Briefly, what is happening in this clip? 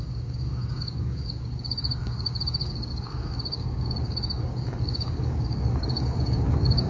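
Insect chirping in a steady train of evenly spaced, high-pitched pulses, over a low steady hum.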